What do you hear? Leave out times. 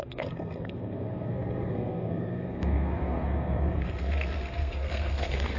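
Water and bubbles rushing and gurgling as heard underwater, over a low steady rumble.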